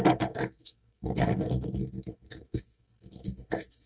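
Sheet of letter paper being folded and creased by hand: a short burst of rustling, then a longer stretch of paper sliding and scraping, and a few soft crinkles near the end.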